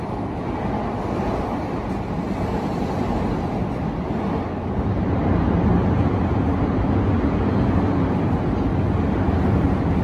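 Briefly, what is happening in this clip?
Keiyo Line E233-series electric train pulling out of an underground platform. The motor whine holds several tones, one of them rising in pitch as it picks up speed, and fades into a steady rumble of wheels on rail.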